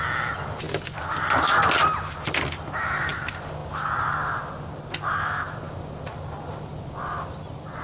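Crows cawing: a run of short harsh calls roughly a second apart, with a louder clattering burst between a half and two and a half seconds in. A faint low hum runs underneath.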